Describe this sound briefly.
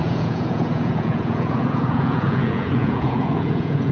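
Motor scooter engine running at a steady riding speed, with wind and road noise.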